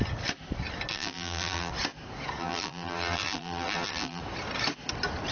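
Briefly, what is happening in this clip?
Home-welded slide hammer, threaded into the final drive cover of a CAT E70B mini excavator, being worked to pull the cover.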